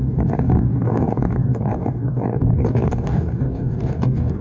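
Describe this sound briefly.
Car driving on a wet road, heard from inside the cabin: steady engine drone and tyre noise.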